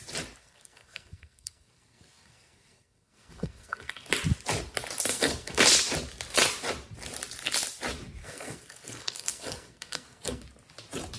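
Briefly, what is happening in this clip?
Thick slime squished and pressed by hand on a tabletop, making a dense run of wet clicks and crackly pops. It comes in three spells of kneading with short quieter pauses between them.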